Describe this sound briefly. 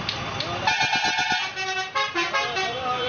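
Dense street traffic and crowd noise around buses and motorbikes.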